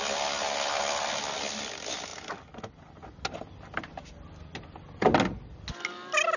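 Cordless electric ratchet running steadily for about two and a half seconds as it backs out a bolt, then stopping; light clicks and one brief loud clatter of parts being handled follow.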